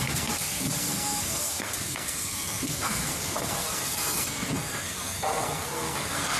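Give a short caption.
Handling noises at a workbench: scattered small clicks and taps over a steady hiss.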